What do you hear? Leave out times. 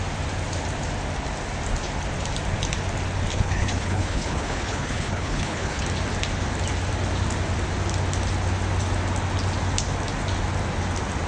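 Heavy rain falling steadily, a continuous hiss with many sharp drop hits, over a low steady rumble of wind on the microphone.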